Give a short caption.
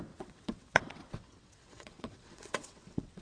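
Plastic clicks and taps of a car's interior dome light lens cover being pressed and snapped back into its housing, uneven and irregular.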